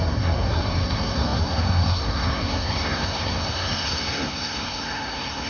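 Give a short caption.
CSX diesel freight train passing.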